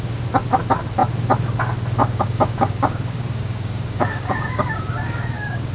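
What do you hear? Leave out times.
Domestic chickens clucking.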